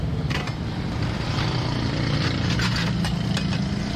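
Motor vehicle engine idling steadily in roadside traffic, a low even drone, with a few sharp clicks and clinks over it.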